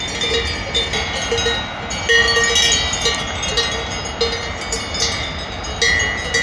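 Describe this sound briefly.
Several cowbells on grazing cows clanking irregularly.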